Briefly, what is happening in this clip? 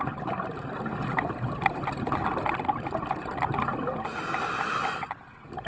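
Scuba diver breathing through a regulator underwater.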